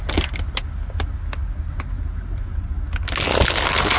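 A window cover being handled and fitted over a minivan's side window: scattered clicks and handling noises, then a louder rustle from about three seconds in as the cover is pressed into place. A low steady hum runs underneath.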